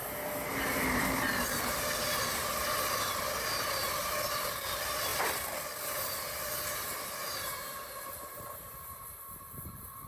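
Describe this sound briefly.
Amtrak passenger train of stainless-steel Amfleet coaches passing at speed.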